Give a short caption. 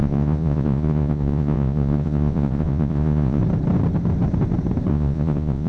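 Cabin noise of a Boeing 777-200ER rolling along the runway, heard from a window seat by the wing: a steady, loud rush of jet engine and airflow noise over a low rumble, with no clear rise or fall.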